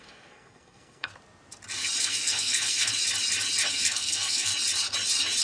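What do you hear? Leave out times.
A small rusty part from a Stanley 71 router plane being rubbed in quick circles on 400-grit sandpaper wet with WD-40, backed by a flat granite tile: a fast, gritty scratching.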